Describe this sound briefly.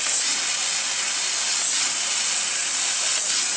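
CNC laser cutting machine cutting sheet metal: a steady high hiss of assist gas jetting from the cutting head. It gets a little louder.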